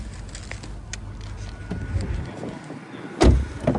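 Low rumble and handling clicks as someone climbs out of a Mercedes-Benz A-Class, then a car door shutting with a loud thud about three and a half seconds in, followed by a small click.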